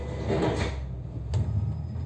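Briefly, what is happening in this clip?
Tram pulling away from a stop.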